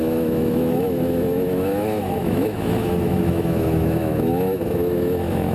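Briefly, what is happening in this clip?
Honda CR250 two-stroke dirt bike engine on the move, revving up and down constantly with the throttle.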